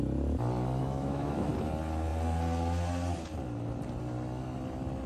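Honda CG 125 single-cylinder four-stroke engine running through an aftermarket HKS exhaust while being ridden. The revs climb steadily for a few seconds, then fall away about three seconds in.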